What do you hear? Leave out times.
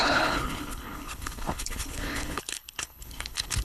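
Steamed lobster tail being pulled apart by gloved hands: the shell cracks and snaps as the meat tears away.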